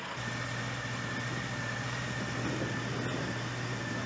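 Tractor engine running steadily at low revs, with a thin steady whine over it, both coming in about half a second in.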